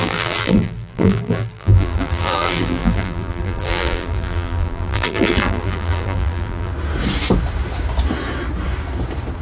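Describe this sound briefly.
A series of sharp knocks and thumps, with a short rushing, sliding noise among them.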